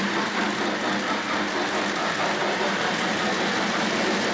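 O-gauge three-rail model freight train rolling past close by, its wheels running on the track with a steady rolling noise.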